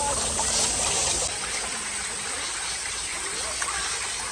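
Shallow stream of water rushing and splashing over rocks, a steady flowing noise that drops a little in level about one and a half seconds in.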